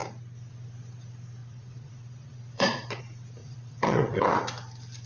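Small hand tools clicking and knocking on a workbench: a faint click, a sharp click near the middle, then a short cluster of louder knocks and rattles about four seconds in.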